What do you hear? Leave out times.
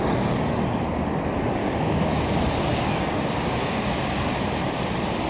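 Steady city road traffic: a continuous rush of cars, vans and trucks passing on a busy multi-lane road below.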